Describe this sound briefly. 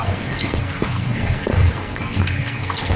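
Puppies lapping and smacking at wet mushy food in stainless steel bowls: faint, scattered wet licks and small clicks.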